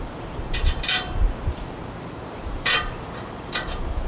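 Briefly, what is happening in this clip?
Scattered small metallic clicks and clinks as a stainless-steel tie-down eye is threaded down onto a bolt in an aluminium roof rack rail.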